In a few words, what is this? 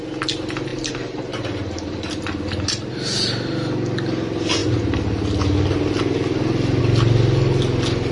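rooster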